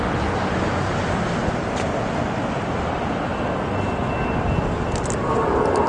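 Steady wind and traffic noise while a car drives over the level crossing. Near the end, a steady droning tone from the approaching freight train's Illinois Central SD70 locomotives comes in and keeps getting louder.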